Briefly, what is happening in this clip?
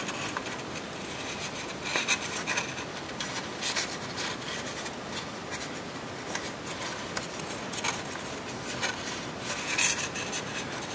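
Copper tissue foil being folded and creased by hand.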